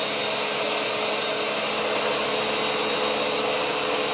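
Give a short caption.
Countertop blender running steadily, blending fruit in its jar: an even whirring motor noise with a steady hum.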